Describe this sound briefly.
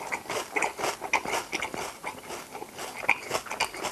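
Raw lotus root being bitten and chewed up close, a dense run of crisp, wet crunches.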